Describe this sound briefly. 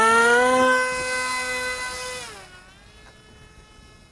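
Brushless outrunner electric motor and propeller of an RC parkjet whining.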